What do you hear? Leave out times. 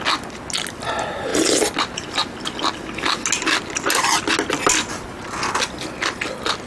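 Close-miked chewing of beef-and-mushroom hotpot with noodles: many small wet mouth clicks.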